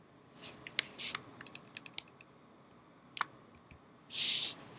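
Scattered sharp clicks from a computer keyboard and mouse, several in quick succession and then one more. Near the end comes a brief rustling hiss, louder than the clicks.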